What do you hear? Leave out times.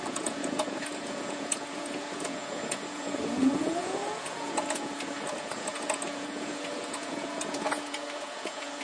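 Light clicks and taps of wires and crimped metal terminal lugs being handled and fitted onto a power supply's screw terminal block, over a faint steady hum.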